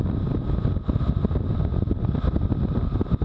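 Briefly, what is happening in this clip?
BMW R1200GS flat-twin engine running at moderate road speed, mostly covered by steady wind noise on the bike-mounted camera's microphone.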